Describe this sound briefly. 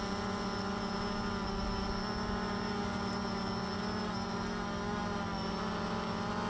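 DJI Phantom 3 Standard quadcopter on carbon fibre folding propellers, hovering.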